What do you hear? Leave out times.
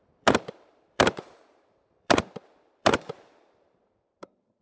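BCM Jack Carbine, a 5.56 mm AR-15 with a 14.5-inch barrel and compensator, fired semi-automatically.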